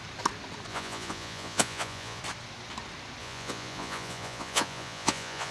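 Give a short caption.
Tennis rally.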